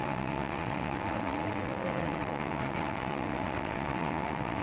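MTR M-Train electric multiple unit underway, heard from inside the passenger car: a steady rumble of wheels and running gear with faint steady whining tones.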